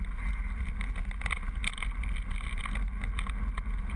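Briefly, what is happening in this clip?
Mountain bike riding fast down a rough gravel and rock path: a steady rumble of wind on the microphone over tyres crunching on stones and the bike rattling, with frequent small knocks from the trail.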